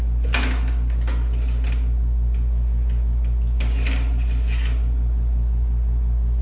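A metal baking tray of cookies scrapes and clatters against the wire rack of an electric wall oven as it is slid out, in a few short bursts about a half, one and a half and three and a half to four and a half seconds in. Under this the oven hums steadily and low throughout.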